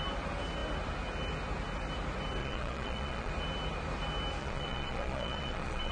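A fire truck's warning beeper sounding short high beeps at an even pace, about one and a half a second, over the steady running of a truck engine.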